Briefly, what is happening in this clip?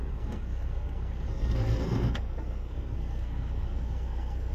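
Strong wind buffeting the microphone as a steady low rumble over the rush of rough surf breaking on a rock jetty.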